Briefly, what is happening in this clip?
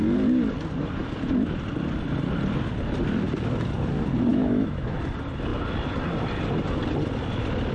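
Dirt bike engine revving up and down over and over as the rider works the throttle racing an off-road course, heard from the rider's own camera.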